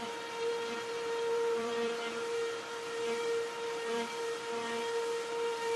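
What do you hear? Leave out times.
Random orbital sander with a dust-extraction hose sanding a zelkova slab: a steady whine over a hiss.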